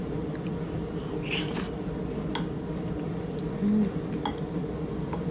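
Close-up eating sounds: a spoonful of potatoes and chorizo taken from a wooden spoon, then chewing with sharp mouth clicks, with a brief hummed "mm" about three and a half seconds in. A steady low hum underneath.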